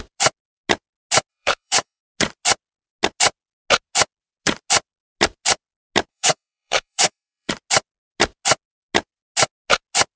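Jigsaw-puzzle pieces clicking into place: a steady run of short, sharp clicks, often in pairs, two or three a second.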